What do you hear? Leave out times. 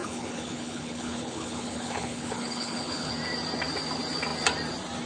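Steady machine hum, with a few light metallic clicks from hand work on a diesel engine's fuel injection pump fittings.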